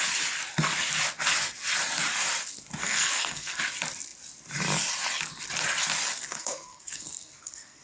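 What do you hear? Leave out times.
Hands rubbing and squeezing a crumbly butter-and-flour dough against a plastic bowl.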